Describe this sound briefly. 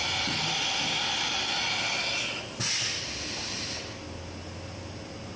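Milltronics RH-19 CNC machining center making an automatic tool change.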